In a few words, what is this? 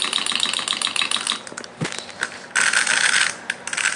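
wind-up toy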